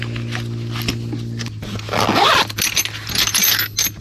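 A steady low hum, then from about a second and a half in a run of short rasping scrapes and sharp clicks.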